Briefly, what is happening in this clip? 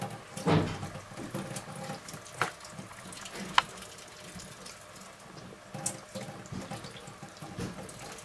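Kitchen tap running a thin trickle and dripping into a sink.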